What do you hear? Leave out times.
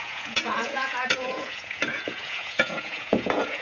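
Paneer cubes frying in hot oil in a wok (kadhai), sizzling steadily, while a ladle stirs them with irregular clicks and scrapes of metal on the pan.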